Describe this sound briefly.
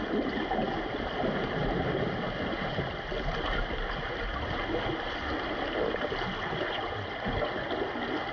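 Underwater pool noise heard through a submerged camera's housing: a steady, muffled rushing and gurgling of water churned by swimmers in fins.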